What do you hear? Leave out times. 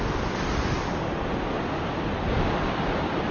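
Steady rushing roar of whitewater pouring over the rock ledges of a Class III/IV rapid, changing character abruptly several times.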